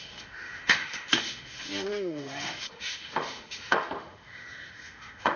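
Street cricket on concrete: a string of sharp knocks from the ball and wooden bat, six in all, with a boy's drawn-out shout about two seconds in.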